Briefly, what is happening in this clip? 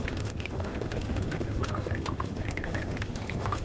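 A steady, even wash of noise with a low hum underneath and many small scattered crackles and clicks.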